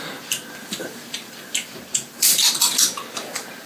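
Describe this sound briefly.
Scattered light clicks and taps of small objects being handled.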